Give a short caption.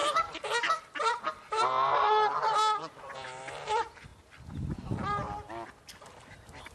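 Canada geese honking in alarm at a dog.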